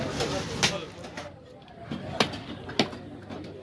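Knife chopping through fish head on a wooden chopping block: three sharp chops, about a second in and then two more a little over half a second apart, with voices in the background during the first second.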